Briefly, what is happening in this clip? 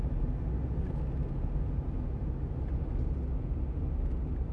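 Steady engine and road rumble inside the cab of a 1-ton refrigerated box truck driving at expressway speed.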